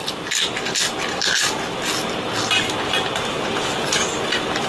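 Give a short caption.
Fingers and rings clinking and scraping against a stainless steel plate as rice is mixed by hand.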